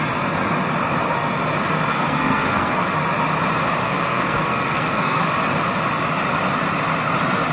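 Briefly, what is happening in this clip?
JCB 3DX backhoe loader's diesel engine running steadily under load as the backhoe arm digs and dumps soil.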